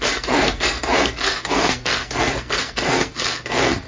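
Tupperware pull-cord hand chopper being yanked again and again, each pull a short whirring zip of the cord and the spinning blades churning a thick avocado, cracker and egg mixture, about two to three pulls a second.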